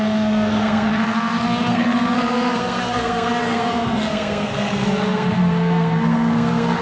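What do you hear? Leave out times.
Mini stock race cars' four-cylinder engines running hard at high revs as a pack laps a short oval, a steady loud drone whose pitch wavers a little as the cars go through the turns.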